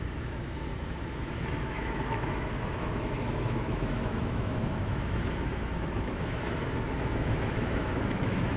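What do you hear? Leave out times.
Steady outdoor background noise picked up by the nest camera's microphone.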